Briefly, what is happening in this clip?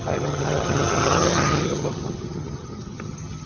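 Road traffic passing by one vehicle after another.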